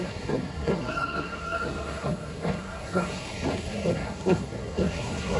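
Small steam locomotive, the Myron H., rolling slowly past under steam, hissing, with a regular beat two to three times a second. A thin high squeal is heard for about a second near the start.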